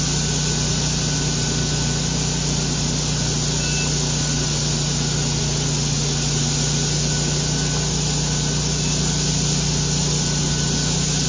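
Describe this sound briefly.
Buffalo Turbine Cyclone industrial leaf blower running steadily: a constant engine hum under a loud rush of air from its blower tube as it clears leaves from a ditch.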